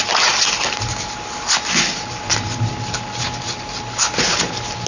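Playing cards being sorted by suit and laid down into piles on a card table: irregular soft flicks, slides and light slaps of card stock, with several sharper clicks.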